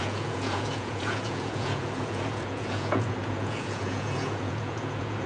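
A spatula stirring and scraping through a pan of sesame seeds in hot jaggery syrup, making scattered light scrapes and clicks over a steady low hum.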